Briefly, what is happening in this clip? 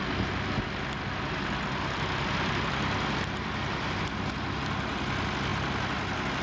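Vintage tractor engine running steadily as the tractor drives across a stubble field.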